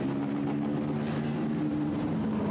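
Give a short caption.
Race car engines running at low revs as the cars crawl down pit lane close by, among them an Audi R8 LMS GT car passing right alongside.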